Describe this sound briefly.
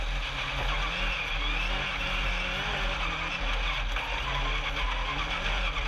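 Engine of a single-seat Class 10 off-road race buggy heard from onboard, revving up and down repeatedly as it is driven hard over sand tracks, under a continuous rush of noise.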